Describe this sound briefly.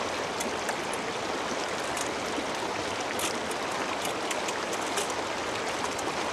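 Creek water running steadily.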